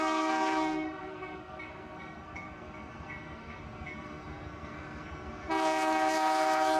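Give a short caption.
Horn of a CN C44-9W diesel freight locomotive sounding a chord of several notes in the long, long, short, long pattern of the level-crossing signal. After the last blast comes the steady low rumble of the locomotives and freight cars rolling past.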